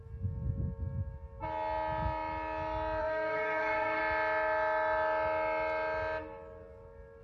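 Express train's locomotive horn sounding one long blast of about five seconds, starting about one and a half seconds in, over the steady tone of a sugar mill's siren. The locomotive chugs low underneath at first.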